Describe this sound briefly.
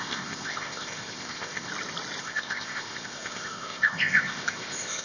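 Running water with scattered wild bird calls.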